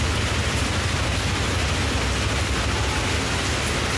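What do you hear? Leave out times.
Steady, even hiss with a low rumble underneath and no distinct events.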